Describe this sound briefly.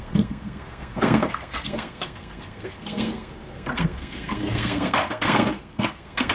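Dishes being washed by hand in a stainless steel sink: tap water running and splashing, with irregular clinks and knocks of crockery and pots.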